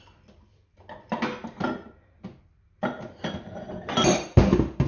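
Kitchen dishes and cutlery clattering and clinking as they are handled, in irregular bursts with short pauses, the loudest clatter near the end.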